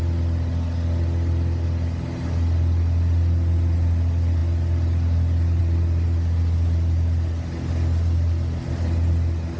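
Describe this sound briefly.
Cockpit drone of a Piper Aztec's twin six-cylinder Lycoming piston engines and propellers on final approach and landing, wavering in a slow pulse.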